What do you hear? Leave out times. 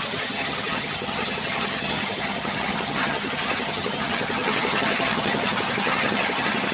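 Sawmill circular saw bench cutting a wooden timber as it is fed through.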